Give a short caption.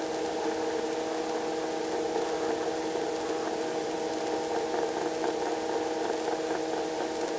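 Robinson R22 helicopter in cruise flight: a steady drone of engine and rotor noise, several steady tones over a hiss, with no change in pitch.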